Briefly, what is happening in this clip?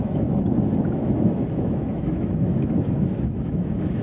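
Thunderstorm noise: a steady low rumble that stays even throughout, with no sharp cracks.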